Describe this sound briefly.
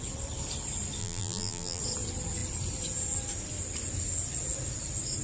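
Steady insect chorus of two shrill, unbroken high tones, over a low steady rumble.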